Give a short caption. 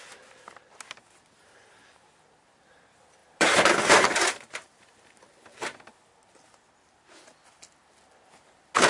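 Handling noises on a beehive's galvanized metal cover: irregular rustling, scraping and knocking.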